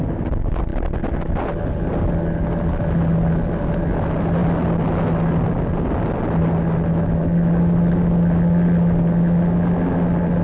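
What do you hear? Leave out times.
Small outboard motor pushing a flat-bottomed boat along at speed.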